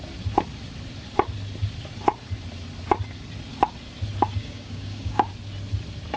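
Heavy cleaver chopping on a round wooden chopping block: about seven sharp knocks, roughly one a second, with a few lighter taps near the end.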